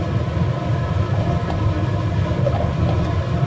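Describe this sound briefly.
Steady low mechanical rumble with a faint constant hum over it, like a running motor or fan.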